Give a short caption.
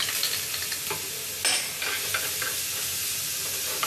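Chopped onion, garlic, peppers and tomato sizzling in oil in two nonstick skillets, with a wooden spoon scraping and knocking against the bowls and pans as the vegetables are tipped in and stirred. Several sharp knocks stand out.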